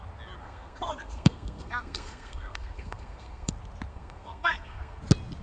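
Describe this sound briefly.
Footballs being kicked in shooting practice.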